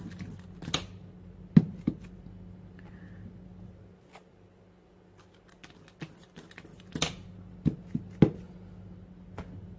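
Hand-held rubber brayer rolled back and forth through wet acrylic paint on a craft-foam sheet, with a tacky rolling sound, a quick run of small clicks and several sharp knocks from the roller and tools being set down on the tabletop.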